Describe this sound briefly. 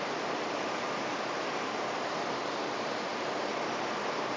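Steady rushing hiss of a saltwater reef aquarium's water circulation, with a faint steady hum underneath.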